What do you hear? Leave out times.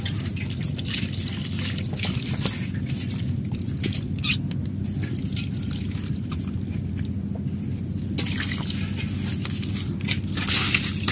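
Water poured from an aluminium pot splashing and trickling over catfish lying in wet mud, with scattered drips and small splashes.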